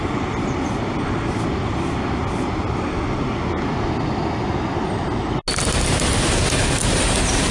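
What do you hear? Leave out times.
Steady rushing of river water.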